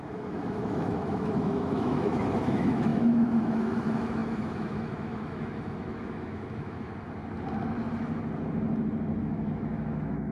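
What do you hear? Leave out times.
EMD GP30M rebuild diesel locomotive running as it moves slowly through the plant, its engine note rising and settling.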